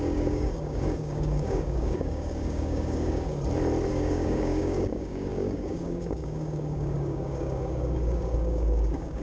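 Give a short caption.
Kawasaki KLX110 pit bike's small single-cylinder four-stroke engine revving as it is ridden, its pitch climbing again and again as the throttle is opened and dropping back at each shift or easing off, heard close up from the handlebars.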